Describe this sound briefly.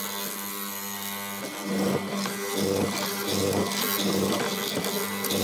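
Hollow-chisel mortiser running with a steady motor hum as its square chisel and auger are plunged repeatedly into a wooden board.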